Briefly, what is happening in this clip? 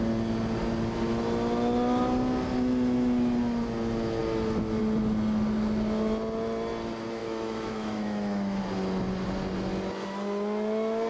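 Car engine fitted with a Ronin supercharger kit running 9.7 psi of boost, heard from inside the cabin while driving.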